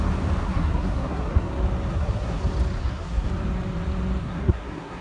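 Steady low rumble of a car driving, with wind buffeting the microphone and a couple of light knocks.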